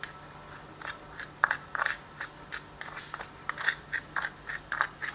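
Metal spoon scraping and tapping seasoning out of a small dish into ground pork: a string of faint, short scrapes and clicks, a few a second.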